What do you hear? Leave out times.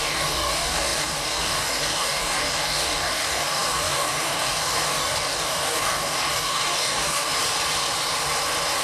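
Boeing 777 twin GE90 turbofans at takeoff thrust during the takeoff roll: a steady, loud jet engine rush with a high whine over it.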